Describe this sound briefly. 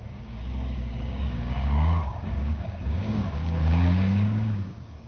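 Engine of a modified GAZ-69 off-road trial car working under load on steep dirt climbs.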